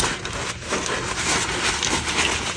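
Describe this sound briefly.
A blue shop towel rubbing over a freshly oiled steel monkey wrench, wiping off excess oil, in quick irregular strokes with small scrapes and clicks.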